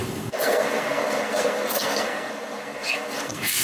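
Pencil drawing a line along a ruler on paper: a faint, steady scratching. Near the end comes a brief, louder rush of noise.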